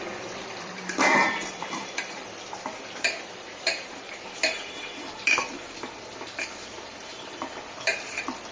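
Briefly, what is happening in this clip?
Metal utensils and aluminium pots clanking and clinking as a biryani is layered: a few sharp clanks.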